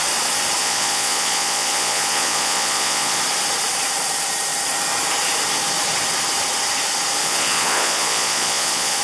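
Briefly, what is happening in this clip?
A large rotating konpeito pan running, with a steady rushing hiss of sugar grains tumbling in it over a steady machine hum. A metal scoop scrapes through the grains a few times.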